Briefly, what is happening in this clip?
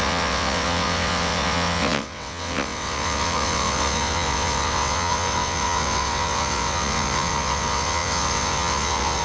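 Bomag 815-2 asphalt paver's Cummins four-cylinder diesel engine idling steadily.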